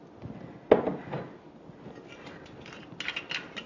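Glassware being handled on a wooden counter: one sharp knock about a second in, as of a glass jar set down, with softer knocks around it, then a run of light clinks and taps.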